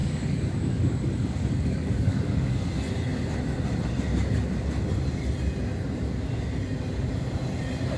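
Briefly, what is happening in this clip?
Intermodal freight train's cars rolling past, steel wheels running on the rails in a steady rumble.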